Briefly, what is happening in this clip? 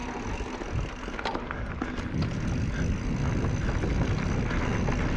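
Wind rushing over a chest-mounted action camera's microphone and a mountain bike's knobby tyres rolling over loose dirt and rocks on a descent, with many small clicks and rattles from the bike over the bumps.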